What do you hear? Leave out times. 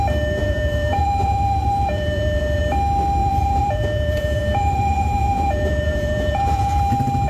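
Railway level-crossing warning alarm sounding its two-tone signal, a higher and a lower tone alternating in a steady repeating pattern, while an electric commuter train rumbles past the crossing.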